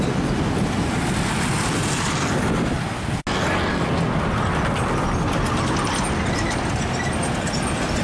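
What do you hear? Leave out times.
Heavy road traffic, with diesel trucks passing close by: engine and tyre noise, loud and steady.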